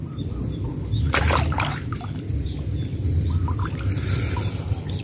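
Water sloshing and briefly splashing, in a short cluster about one and a half seconds in, around an angler wading in a reservoir, with a few small bird chirps and a steady low rumble underneath.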